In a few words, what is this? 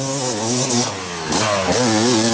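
dirt bike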